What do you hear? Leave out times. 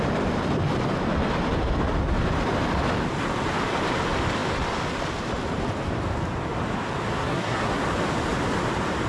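Sea surf breaking and washing over a flat rock ledge, with wind buffeting the microphone.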